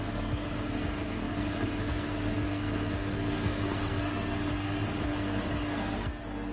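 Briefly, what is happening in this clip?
Skate-sharpening machine running, its grinding wheel hissing against a figure skate's steel blade over a steady motor drone.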